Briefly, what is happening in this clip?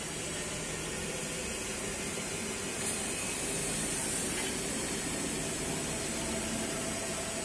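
CNC lathe spindle turning a steel hydraulic piston rod while the turning tool makes a light finishing pass along it: a steady machine whir with cutting hiss.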